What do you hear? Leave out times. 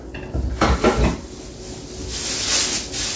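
Kitchen handling sounds.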